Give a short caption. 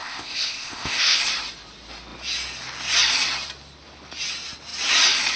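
Hand scythe with a 90 cm blade mowing tall grass.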